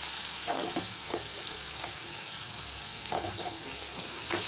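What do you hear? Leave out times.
Mushroom curry sizzling as it fries in a pan while a spatula stirs it.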